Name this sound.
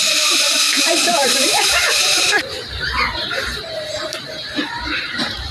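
hiss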